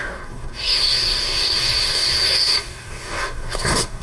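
A person breathing close to a microphone: a long breath with a thin, steady high hiss, after a few small clicks, and a sharp thump near the end.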